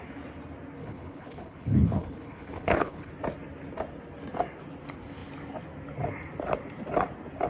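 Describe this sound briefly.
A Vizsla puppy gnawing a raw bison bone.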